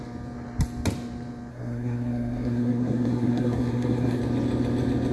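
Two sharp clicks of the lathe's speed-control switch. About one and a half seconds in, the 1/4 hp DC motor and spindle of a Hardinge HSL high-speed polishing lathe start up and run with a steady hum that builds slightly as it comes up to speed, turning in the reverse direction.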